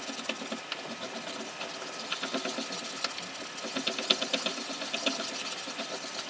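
Sheet of printing paper being rubbed down by hand onto an inked woodcut block: quick, repeated scratchy strokes, busiest about three to five seconds in, as the paper is pressed into the ink to take the print.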